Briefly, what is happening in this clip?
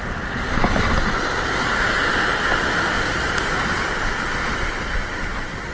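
Sea surf washing over shoreline rocks.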